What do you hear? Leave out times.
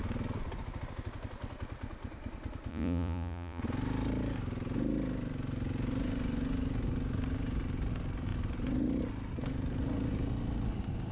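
Dirt bike engine running under way on a rocky trail, its revs rising and falling continuously as the rider works the throttle.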